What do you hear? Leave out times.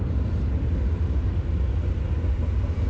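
Steady low rumble of race car engines running at a dirt track, unchanging throughout.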